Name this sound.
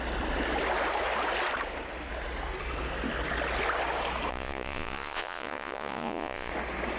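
water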